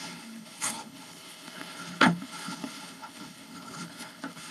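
Handling of a rubber-banded pencil frame on a wooden tabletop: two sharp knocks, the louder about two seconds in, with faint small ticks and rustles between.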